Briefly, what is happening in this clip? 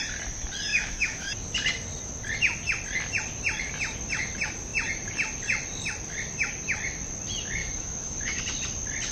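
Keel-billed toucans calling.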